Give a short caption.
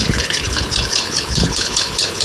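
A single egg being beaten with a spoon in a small bowl: quick, irregular clicks of the spoon against the bowl over the soft swish of the egg.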